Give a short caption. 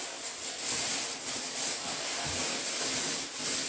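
Packing paper rustling and crinkling continuously as a boot is dug out of its box.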